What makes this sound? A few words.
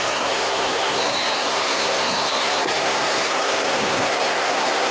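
outdoor ambience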